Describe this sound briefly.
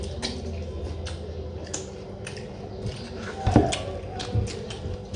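Close-up eating sounds: chewing and crunchy bites, with fingers mixing rice on a steel plate.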